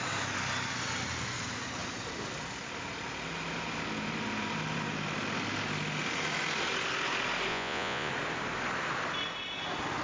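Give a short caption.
Road traffic noise: the engines of cars, motorcycles, scooters and a lorry passing close by, with short horn toots.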